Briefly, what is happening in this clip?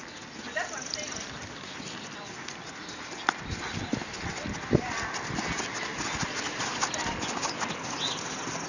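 Horse's hooves falling on soft arena sand at a walk: faint, irregular ticks and thuds, with a few short high bird chirps.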